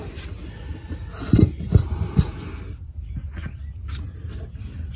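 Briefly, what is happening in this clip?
Scattered clicks and knocks from handling a plastic gear-oil bottle at a scooter's gear-case fill hole.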